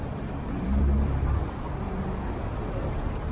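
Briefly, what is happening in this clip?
Town-centre street ambience with road traffic.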